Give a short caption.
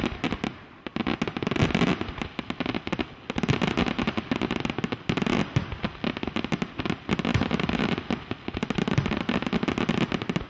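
Fireworks display.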